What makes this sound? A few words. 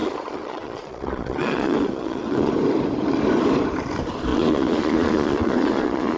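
skiing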